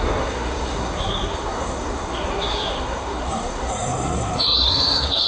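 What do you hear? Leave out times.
Songbirds singing.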